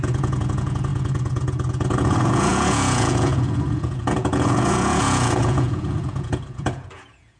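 2012 Yamaha V-Star 950's 942cc V-twin, fitted with a Cobra slip-on muffler, starts up less than half a second in and idles. It is revved twice by hand at the throttle, then shut off with a click near the end, and the engine runs down.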